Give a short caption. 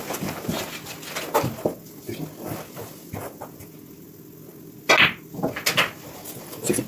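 Snooker balls clicking as shots are played.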